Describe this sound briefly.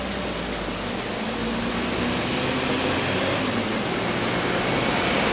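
Road traffic.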